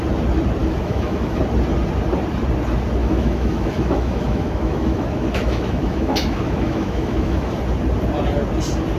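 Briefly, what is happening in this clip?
Steady low rumble with a constant mid-pitched hum running unchanged: ship's machinery and wind heard on board a general cargo ship in heavy seas.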